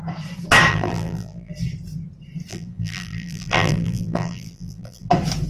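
Hand kneading crumbly semolina dough in a large brass bowl: soft rubbing and scraping, with three sharp knocks against the bowl. The loudest knock is about a second in, and the others come near four and five and a half seconds. A faint low hum runs underneath.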